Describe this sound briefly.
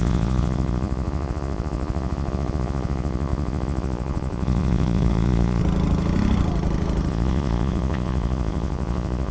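Motorcycle engine running at low speed on a rough trail.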